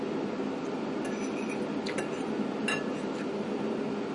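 A metal fork clinking lightly on a ceramic dinner plate, three clicks about a second apart, over a steady background hum.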